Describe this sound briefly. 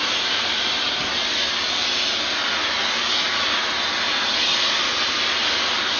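Vacuum cleaner running steadily, its brush nozzle on the hose being drawn over a cat's fur: a constant motor whine with a rushing suction hiss.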